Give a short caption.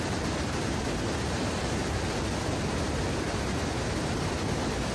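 Steady rushing roar of a waterfall on a creek.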